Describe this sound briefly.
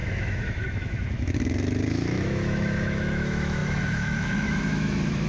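Quad bike (ATV) engine running under load off-road, its pitch rising and falling over and over as the throttle is opened and eased.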